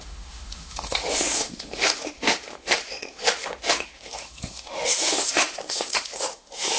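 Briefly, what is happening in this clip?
Close-miked eating of jjajangmyeon, noodles in thick black bean sauce: wet slurping and chewing with many quick, sticky mouth clicks in an irregular run.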